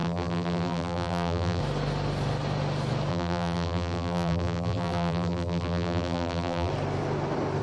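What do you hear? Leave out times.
Paver-block making machinery running with a loud, steady low hum.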